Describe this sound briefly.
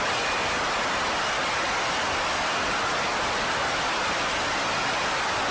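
F-35B's F135 jet engine and lift fan at hover power during a vertical landing: a steady, loud roar with a faint high whine above it.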